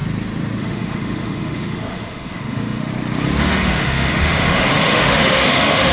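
Engines of a Ford Ranger pickup and the pickup it is towing, labouring up a muddy climb. The engine noise grows louder and slightly higher in pitch from about halfway. A short beep sounds near the end.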